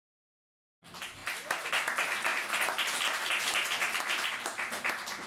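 Audience applauding, many hands clapping, starting suddenly about a second in after silence.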